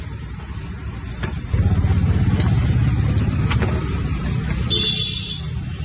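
A motor vehicle's engine running close by, a low pulsing rumble that gets suddenly louder about one and a half seconds in and then slowly fades.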